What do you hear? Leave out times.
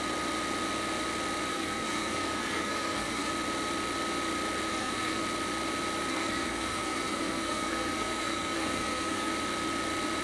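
Small DC motor of a model borewell drilling rig running with a steady high whine as it turns the drill pipe.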